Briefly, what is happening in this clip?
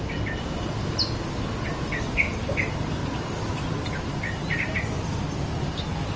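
Yellow-vented bulbul calling.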